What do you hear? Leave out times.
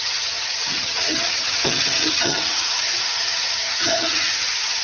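Food frying in a pan, with a steady sizzle throughout, while a spatula stirs it, scraping and knocking against the pan many times.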